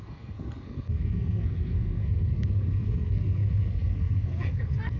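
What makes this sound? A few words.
soccer ball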